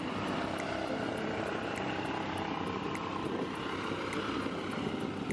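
Quad bike (ATV) engines running steadily as several ATVs drive past one after another.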